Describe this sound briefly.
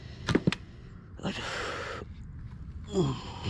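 Scattered footsteps and knocks on a concrete roof, with a person's heavy breaths and short grunts, over a steady low rumble of wind on the microphone.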